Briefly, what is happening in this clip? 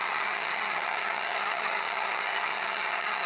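Electric heat gun running steadily, a constant rush of blown air with a steady motor hum, heat-shrinking a plastic wrap onto a battery cell.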